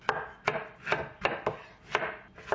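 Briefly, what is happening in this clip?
Chef's knife chopping vegetables on a wooden butcher-block board.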